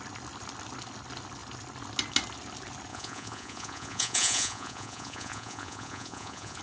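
Fish stew simmering in a stainless steel pot, a steady bubbling hiss. Two sharp clicks come about two seconds in, and a brief louder clatter a couple of seconds later.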